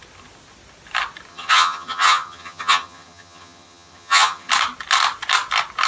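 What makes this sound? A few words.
Rubik's cube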